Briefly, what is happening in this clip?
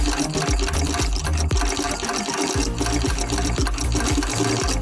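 Usha Tailor Deluxe half-shuttle sewing machine stitching through cloth.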